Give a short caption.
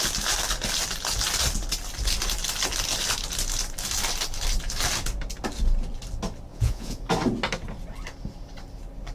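Plastic wrapper of a trading-card pack crinkling and tearing as it is opened.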